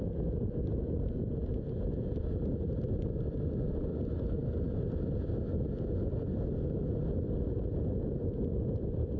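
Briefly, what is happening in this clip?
Wind rushing over the microphone of a 125cc Honda motorcycle at road speed on a wet road, with the engine running steadily underneath.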